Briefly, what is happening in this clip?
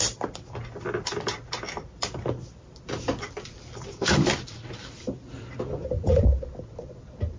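Irregular small clicks, taps and rustles of multimeter probes, wires and plastic connectors being handled on a workbench, with a few sharper clicks and a dull knock.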